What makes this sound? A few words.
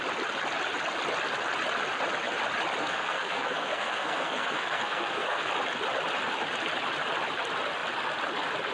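stream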